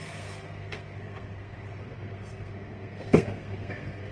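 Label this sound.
hot air gun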